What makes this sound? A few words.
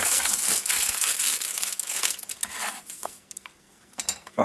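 cellophane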